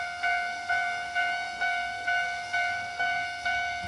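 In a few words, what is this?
level crossing bell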